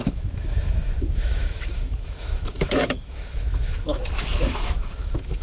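Wind rumbling and buffeting on the microphone, unsteady and low, with brief voices over it.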